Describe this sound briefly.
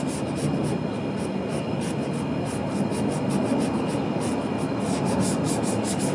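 Small paintbrush dabbing and dragging thick white paint across a canvas: faint scratchy brush strokes in quick succession.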